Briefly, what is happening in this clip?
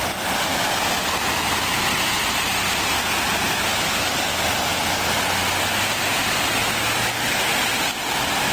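Vehicles driving through deep floodwater on a street: a steady rush of water and tyre spray.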